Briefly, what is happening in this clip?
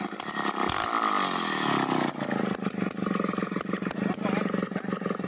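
Two-stroke Stihl chainsaw running under load as it saws through a large log, its engine pitch wavering up and down as the bar bites into the wood.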